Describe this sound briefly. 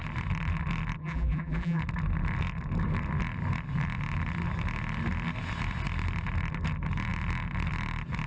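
Race car engine running loud and steady, heard from inside the stripped cab while driving over rough dirt, with scattered knocks and rattles from the body.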